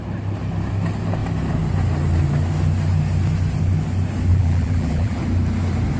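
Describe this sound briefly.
Jet boat engine running at a steady low hum over the hiss of rushing water and wind on the microphone.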